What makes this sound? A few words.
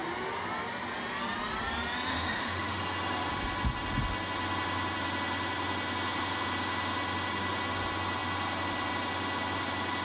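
lathe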